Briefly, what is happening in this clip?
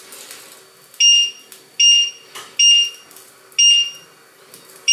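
A glass-top hob's touch controls beeping.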